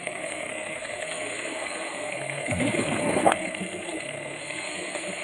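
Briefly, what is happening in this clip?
Scuba diver's regulator heard underwater.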